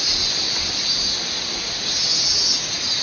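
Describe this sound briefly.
Dry drawing stick scratching across sketchbook paper in short, irregular strokes: a faint hiss that comes and goes.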